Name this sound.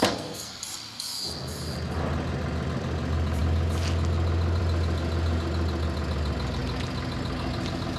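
machine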